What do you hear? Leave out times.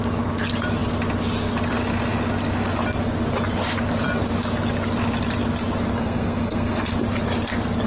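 Close-up eating sounds of people eating fried fish and rice by hand: soft chewing and lip smacking with scattered small clicks and crunches.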